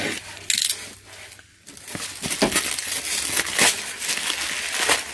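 Plastic poly mailer being torn open, two sharp tearing rips near the start, followed by quieter crinkling and rustling of the plastic wrapping.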